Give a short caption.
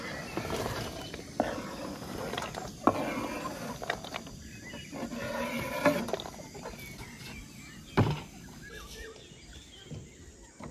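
Chopped green beans sliding off a wooden cutting board into a metal bowl.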